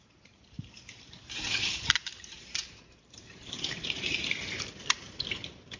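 Shallow water splashing and dripping in two short spells as a hand reaches in among reeds and grass stalks, with a few sharp clicks.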